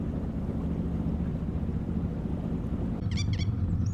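An engine idling with a steady low hum. A bird gives a few quick, high, falling chirps about three seconds in.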